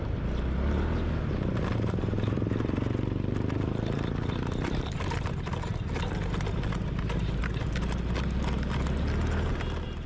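Motorcycle riding along a rough dirt road: a steady engine-and-wind rumble, with scattered knocks from the bumpy surface, more of them in the second half.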